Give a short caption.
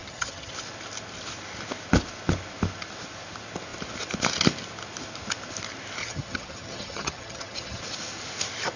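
Playing cards being handled: cards spread, slid off the deck and dealt onto carpet, making scattered light snaps and rustles.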